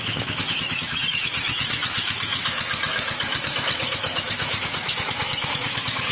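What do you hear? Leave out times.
Street noise heard from a moving bicycle.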